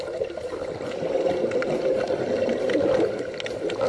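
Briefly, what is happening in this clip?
Muffled underwater rushing and gurgling heard through a submerged camera's housing as swimmers move past.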